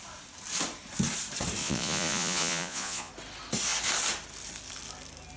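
Plastic wrapping and packing material crinkling and rustling in a cardboard box as parts are handled, with a few light knocks.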